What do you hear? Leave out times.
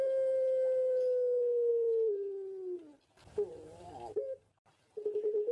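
Puter pelung ringneck dove giving four long drawn-out coos in a row. Each coo opens with a few short notes.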